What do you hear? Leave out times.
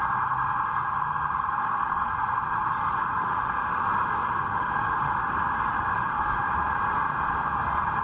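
Loud, steady vehicle noise: an even, unchanging hiss-like drone that holds without a break, with no distinct horn, squeal or impact.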